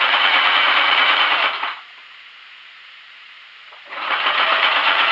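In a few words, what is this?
sewing machine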